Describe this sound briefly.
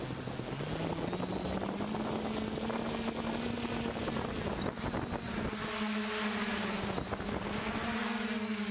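TBS Discovery quadcopter's brushless motors and propellers spinning up from the ground, heard up close on its frame.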